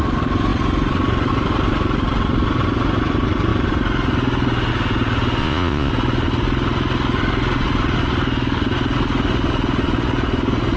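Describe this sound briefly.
Off-road motorcycle engine running while riding a dirt trail.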